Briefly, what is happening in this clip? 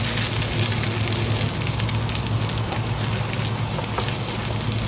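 Food sizzling and crackling in a hot frying pan as egg fries among stir-fried cabbage and is worked with a wooden spatula.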